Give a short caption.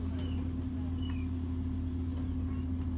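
Bus running along the road, heard from inside the passenger cabin: a steady low drone with a constant hum over road noise.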